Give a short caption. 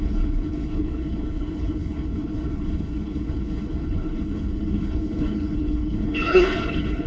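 SNCF electric locomotive with a train of Corail passenger coaches approaching and running past.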